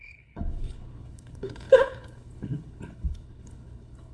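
A high chirp pulsing about twice a second stops abruptly about half a second in. Then come small clicks and chewing sounds of people eating burgers and fries, with a fork and knife working on the food, and one short, loud, high-pitched yelp about two seconds in.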